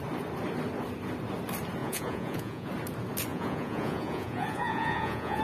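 Light clicks and rustles of moringa leaves being picked off their stems by hand. About four and a half seconds in, a fowl crows once in the background, one call lasting over a second that rises, holds and drops at the end.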